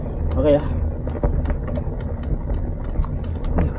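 Mountain bike rolling along a bumpy dirt path: a steady low rumble with scattered clicks and rattles from the bike and tyres.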